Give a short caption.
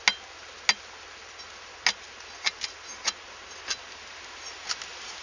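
A cutlass blade shaving the rind off a stalk of sugarcane.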